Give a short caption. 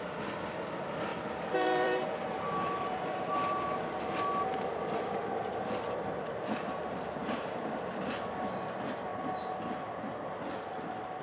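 A Herzog rail tie train rolling past on the line.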